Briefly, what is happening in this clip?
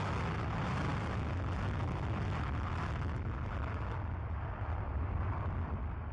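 McDonnell Douglas F-15 fighter jets taking off on full afterburner: a loud, deep, ragged jet rumble from the twin engines.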